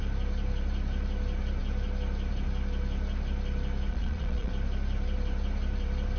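BMW 335i's N54 twin-turbo inline-six idling steadily, an even low drone with a faint steady tone above it.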